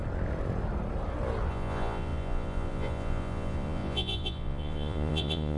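Yamaha MT-15 motorcycle riding along, its 155 cc single-cylinder engine under a steady rumble of wind noise on the camera's microphone. Two quick bursts of short, high horn beeps come in the second half.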